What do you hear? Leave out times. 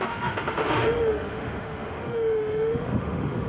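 A motor engine running at a steady pitch, with slight wobbles in speed.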